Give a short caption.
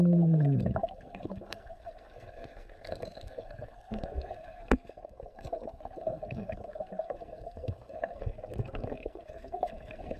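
River water heard through an underwater camera: a steady wash with scattered clicks and knocks of rocks and gravel as a hand digs among the stones.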